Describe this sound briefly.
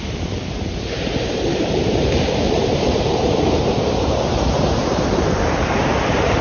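Ocean surf.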